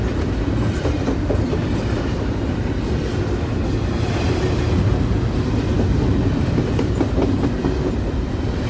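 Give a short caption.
Freight train rolling past close by.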